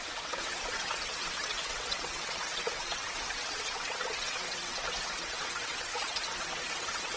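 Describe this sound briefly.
Steady water noise: an even, unchanging hiss with faint scattered ticks.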